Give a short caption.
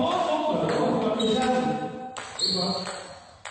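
Sharp clicks of a table tennis ball struck by bats and bouncing on the table, at an uneven pace. People's voices talking in the hall are as loud as the clicks, or louder.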